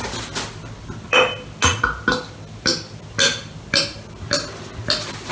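Beer glugging out of a 0.5-litre glass bottle as it is poured into a glass mug. About ten short, ringing glugs, roughly two a second, start about a second in and grow fainter toward the end.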